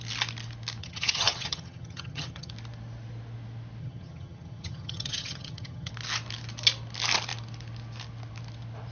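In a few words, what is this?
card pack wrapper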